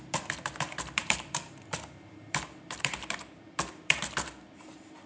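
Typing on a computer keyboard: irregular keystrokes in quick runs, which stop a little over four seconds in.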